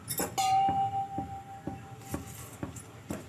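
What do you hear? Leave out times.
Steel spoon spreading oil over a paratha on a tawa: soft scrapes and light taps.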